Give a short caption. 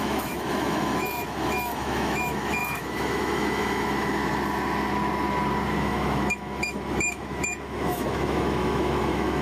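International digger truck's engine running steadily with some whining tones, while a warning alarm beeps in a steady on-off pattern through much of the stretch.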